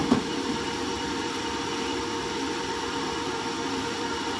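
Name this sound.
vacuum cleaner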